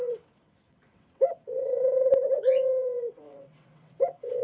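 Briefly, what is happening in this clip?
Collared doves cooing.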